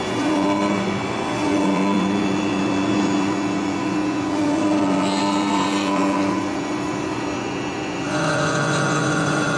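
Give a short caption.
CNC machine cutting a metal part under coolant.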